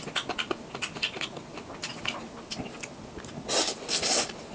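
Close-up eating sounds of spicy instant noodles: small wet mouth clicks of chewing, then, about three and a half seconds in, two quick loud slurps as a mouthful of noodles is drawn in.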